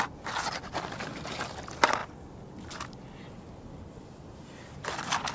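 A cardboard fireworks box being handled and opened, with foil-wrapped firework pieces tipped out onto the ground: paper and foil rustling, a sharp knock about two seconds in, and another rustle near the end.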